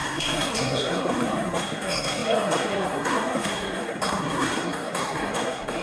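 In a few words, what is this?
table tennis ball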